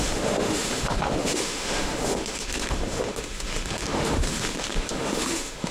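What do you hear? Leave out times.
Footsteps pushing through dense undergrowth: leaves and brush rustling.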